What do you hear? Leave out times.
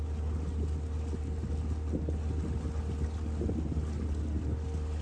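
Motor of a small flat-bottomed canal tour boat (jikkokubune) running steadily as the boat cruises: an even low hum with a steady higher drone above it.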